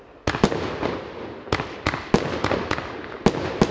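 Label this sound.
firework cake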